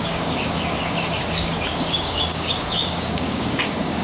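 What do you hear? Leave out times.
Bird calling: a quick run of short, high chirps at stepping pitches, over a steady low background rumble.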